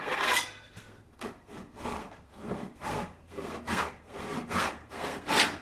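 Handsaw crosscutting a wooden board, in an even back-and-forth rhythm of about three strokes a second that grows louder toward the end.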